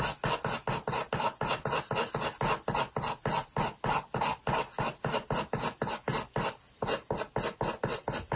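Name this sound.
coloured pencil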